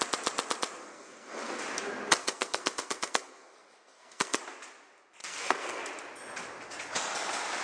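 Airsoft gun firing on full auto: a short burst of rapid shots, about ten a second, right at the start, another burst of about a second beginning a little over two seconds in, then two single shots near the middle. A steady rushing noise fills the last few seconds.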